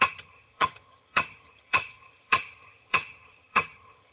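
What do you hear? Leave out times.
Hammering on a woven bamboo coop panel.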